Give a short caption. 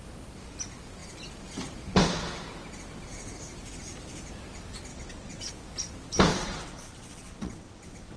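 Hummingbirds at a feeder.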